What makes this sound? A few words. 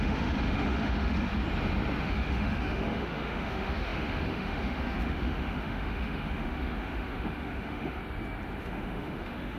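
jet engine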